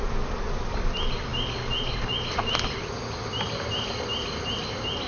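Honeybees humming steadily around an opened hive. In the background a short high chirp repeats about two to three times a second, in two runs with a brief break.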